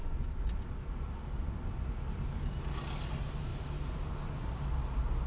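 Rover 25 GTi's 1.8 VVC engine droning low and steady under road and tyre rumble while driving. An oncoming van passes close with a whoosh about three seconds in.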